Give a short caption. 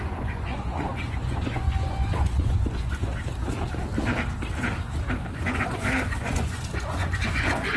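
Free-range chickens and ducks foraging: scattered duck quacks and hen calls come and go, over many short clicks and a steady low rumble.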